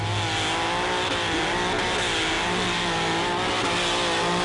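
Off-road buggy engine revving hard and loud under load as the buggy claws over a pile of tyres, its pitch rising and falling with the throttle; the sound cuts off suddenly near the end.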